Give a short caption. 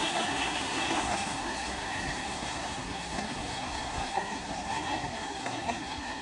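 ICF conventional EMU local train passing close by at speed.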